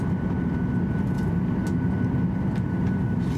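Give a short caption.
Cabin of a Boeing 737-800 airliner taxiing after landing, its CFM56 engines at taxi power: a steady low hum with a thin, even whine above it and a few faint ticks.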